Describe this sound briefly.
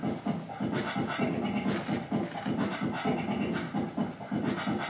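Wooden stick scraping and smearing goopy, tacky resin paint across a plastic sheet: a quick, irregular run of scratchy strokes.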